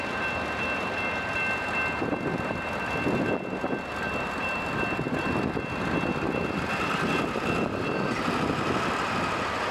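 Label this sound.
freight train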